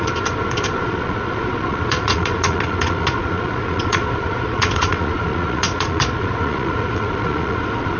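Short sharp metallic clicks in irregular clusters as a crocodile clip is touched and tapped against a car battery terminal, over a faint steady electrical hum.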